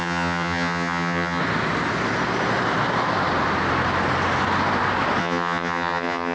The Drive High Street Great North Road
A cold mist in still air
Pulse of traffic
clang of gate
walkers runners dogs
North East England, England, United Kingdom